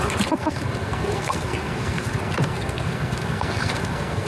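Kayak paddling: the paddle blades dip into the river with a handful of short splashes, drips and light knocks over a steady low rumble.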